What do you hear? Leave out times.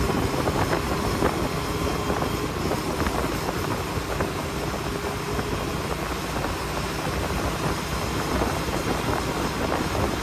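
Motorcycle engine running steadily at cruising speed, its note drifting slightly, under a constant rush of wind over the handlebar-mounted microphone.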